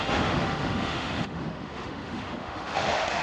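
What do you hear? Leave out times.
Liebherr scrap-handling machines working a scrap metal pile: diesel engines running.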